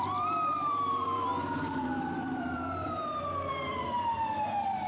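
Fire truck sirens: one siren tone falls slowly and steadily in pitch throughout, while other siren tones rise and fall over it. A steady low engine rumble runs beneath.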